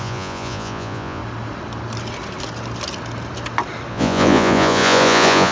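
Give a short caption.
Small waves washing against a rocky shoreline.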